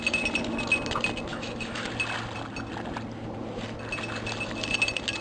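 A hunting dog's safety bell jingling in quick, irregular clinks as the dog moves about. The clinks are busiest in the first second or so and again near the end.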